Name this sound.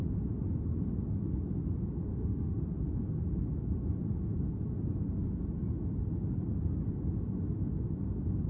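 airliner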